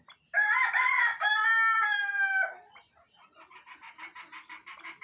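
A cock bird crows once, loud and about two seconds long, in two parts: a wavering first part, then a longer held note that falls slightly. A rapid run of short clucking notes follows, about eight a second, growing louder.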